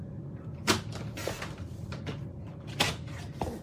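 Red cardstock being trimmed and handled on a paper trimmer: two sharp clicks about two seconds apart, with softer paper rustles and taps between them.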